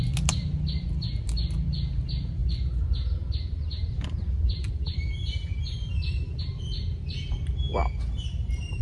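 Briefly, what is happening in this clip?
Hands peeling the shell off a boiled tiger prawn, with scattered crackling clicks of shell and some chewing.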